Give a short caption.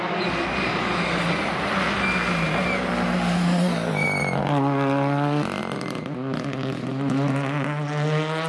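Rally car engines running hard at high revs as the cars go past on the stage, among them a Ford Fiesta rally car.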